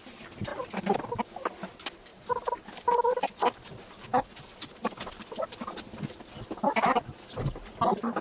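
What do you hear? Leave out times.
A flock of hens clucking continuously as they crowd to feed, with scattered sharp taps among the calls, which fit beaks pecking at a feed bucket.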